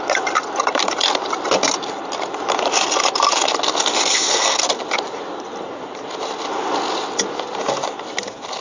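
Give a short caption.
Plastic feed buckets and their wire bail handles being handled on a hanging scale hook.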